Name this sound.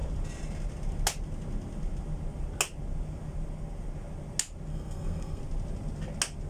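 clicking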